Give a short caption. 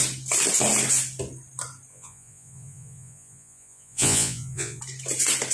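Spring-loaded solder sucker (desoldering pump) being fired and reset against a circuit board joint while the solder is melted: two clusters of sharp clicks and snaps.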